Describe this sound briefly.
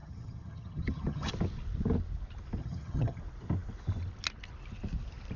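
Water lapping and sloshing around a kayak on a choppy sea, its deck flooded, with wind rumbling on the microphone. A few sharp splashes or knocks stand out.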